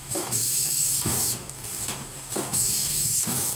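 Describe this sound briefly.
Single-lane hair-mask sachet packing machine running, its pneumatic cylinders giving out short bursts of air hiss again and again in a steady rhythm, with mechanical clicks at each stroke.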